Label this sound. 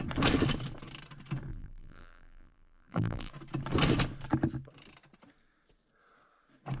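dirt bike engine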